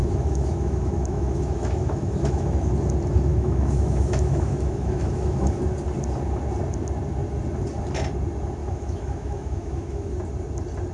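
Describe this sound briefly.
Steady low rumble of a Railjet passenger train running along the track, heard from inside the carriage.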